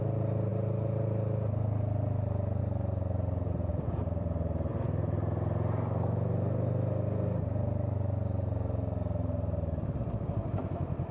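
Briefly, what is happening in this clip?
Motorcycle engine heard from the rider's seat, running at low speed in traffic.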